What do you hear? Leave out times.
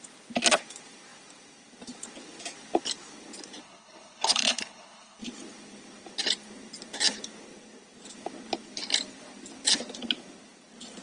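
Card panels and a roll of double-sided tape being handled on a cutting mat.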